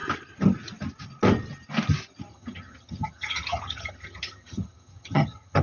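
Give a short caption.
Sharp clinks and knocks of a steel spoon in a steel bowl and of steel vessels handled on a table.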